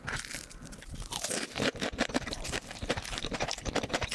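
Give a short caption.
Close-miked eating.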